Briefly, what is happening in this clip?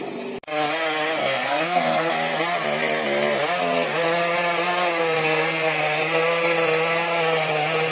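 Chainsaw cutting through wood, its engine note wavering up and down as it works.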